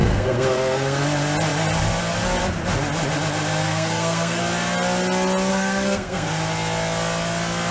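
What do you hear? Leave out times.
Onboard sound of a Porsche race car's Fearnsport-built flat-six.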